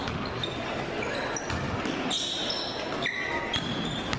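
Basketball game on a hardwood gym floor: a ball being dribbled, sneakers giving short high squeaks several times, and spectators talking underneath.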